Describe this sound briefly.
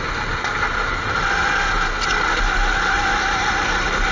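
Several go-kart engines running hard on a track, overlapping. Their pitch rises and falls again and again as the karts accelerate and lift off.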